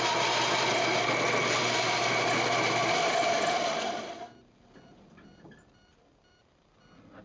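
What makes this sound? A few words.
power tool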